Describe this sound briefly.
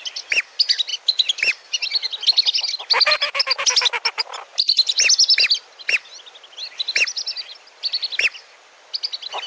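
A flock of whistling ducks calling together: many high, whistled notes overlapping in bursts with short breaks. It is a lure call for drawing in wild lesser and wandering whistling ducks.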